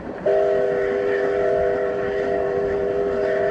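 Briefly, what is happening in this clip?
Canadian Pacific G5a 4-6-2 No. 1201's steam chime whistle blowing four blasts, long, long, short, long: the road-crossing signal. Beneath it the moving train rumbles and clatters steadily.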